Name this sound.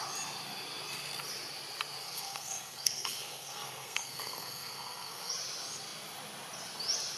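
outdoor ambience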